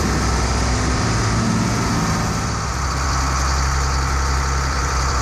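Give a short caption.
Allis-Chalmers 8030 tractor's diesel engine running steadily while driving, loud and close, heard from beside its upright exhaust stack on the hood.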